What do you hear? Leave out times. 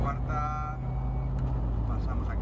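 Lada Niva's four-cylinder engine pulling hard under acceleration up a motorway climb.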